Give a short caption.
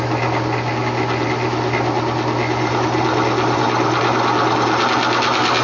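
Drill press running, its twist bit boring down into a square sycamore pen blank.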